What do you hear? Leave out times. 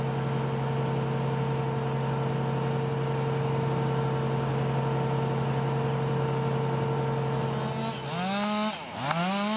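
An engine running steadily.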